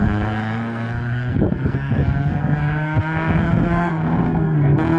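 Race car's engine running hard on a dirt circuit, its pitch climbing slowly, with scattered sharp clicks throughout.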